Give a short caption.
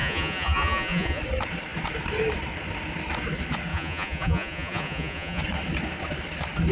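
Irregular sharp clicks of a computer mouse, about a dozen spread unevenly, as points are picked in a CAD drawing.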